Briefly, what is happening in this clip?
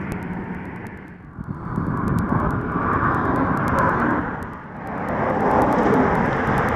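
Wind buffeting the microphone.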